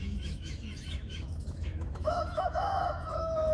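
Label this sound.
rooster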